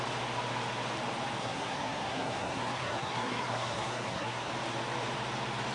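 Steady low hum and hiss of room ventilation, unchanging throughout.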